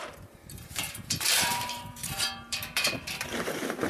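Handfuls of wood chunks and biochar dropped into the wood gasifier's metal reactor, clattering irregularly. Pieces strike the steel and ring briefly in the middle.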